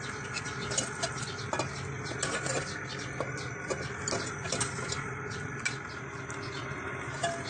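Steel ladle scooping chicken curry out of an aluminium cooking pot into a serving dish, scraping and clinking against the metal, with a handful of sharp clinks.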